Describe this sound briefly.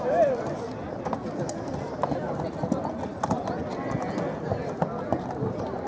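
Horses' hooves clopping on pavement as two horses walk past, a loose run of irregular sharp hoof strikes.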